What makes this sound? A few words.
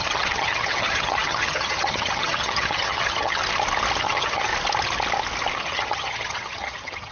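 meltwater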